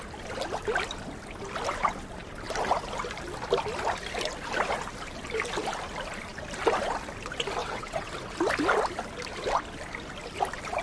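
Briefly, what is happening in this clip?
Small waves of a glacial meltwater lagoon lapping and splashing irregularly against the shore.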